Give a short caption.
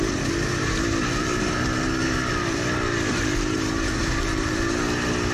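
Yamaha YZ250 two-stroke dirt bike engine running under way, its revs repeatedly rising and falling with the throttle.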